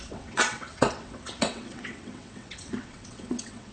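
Eating sounds at a table: a few sharp clicks and taps of forks on plates and wet mouth sounds from eating soft, just-thawed durian, the three clearest in the first two seconds and fainter ones after.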